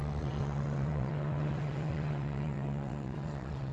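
A motor or engine running with a steady low hum, over a haze of noise, swelling slightly in the first half.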